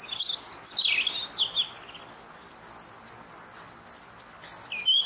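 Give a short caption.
Small woodland songbirds calling.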